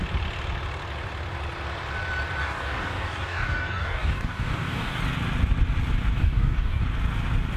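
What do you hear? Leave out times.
Tractor engines running steadily under load. First comes a pair of Bukh 403 tractors coupled in tandem pulling a plough.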